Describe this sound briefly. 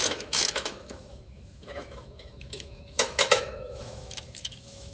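Hand socket ratchet clicking in short runs, with scattered knocks of tools against metal, as a fastener is worked inside a heat pump's outdoor unit.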